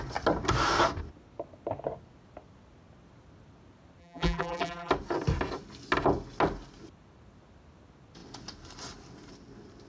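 Handling noise in three bursts of rubbing and rustling with sharp knocks, as gloved hands move the microscope and objects about on a wooden tabletop.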